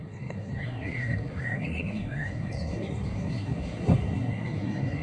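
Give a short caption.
Small birds chirping in short rising calls over a low steady rumble, with two sharp clicks later on.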